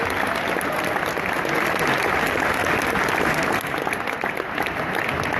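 Large audience applauding in a big hall; the clapping gradually thins out and gets quieter over the last couple of seconds.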